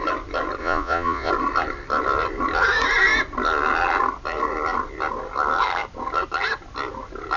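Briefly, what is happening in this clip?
A hog call sounding.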